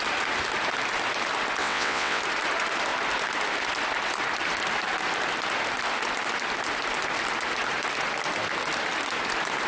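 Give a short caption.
A large concert-hall audience applauding steadily.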